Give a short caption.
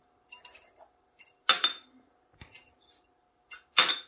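A spoon mixing dry spice powders in a bowl.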